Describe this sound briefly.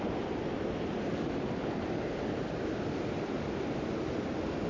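Small fast-flowing trout stream rushing steadily: a constant, even water noise that does not change.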